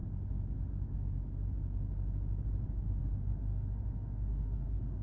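Steady low rumble of a car's engine and tyres, heard from inside the cabin while it drives.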